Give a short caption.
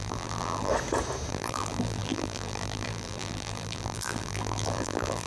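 Ice being chewed and crunched close to the microphone.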